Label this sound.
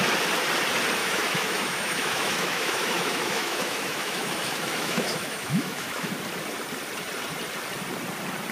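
ambience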